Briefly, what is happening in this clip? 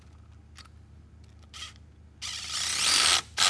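Quarter-inch impact tightening stainless T-bolt clamps on a silicone charge-tube coupler.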